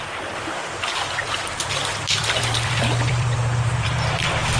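Shallow stream water rippling and splashing as a hooked brown trout thrashes at the surface on a tenkara line, with scattered sharp splash clicks. A steady low drone comes in about two seconds in and grows louder.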